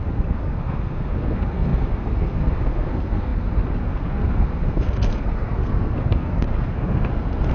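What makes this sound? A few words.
car wind noise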